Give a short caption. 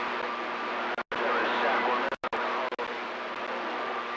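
CB radio receiver on channel 28 putting out garbled, unintelligible voices through static, with several steady whistling tones underneath.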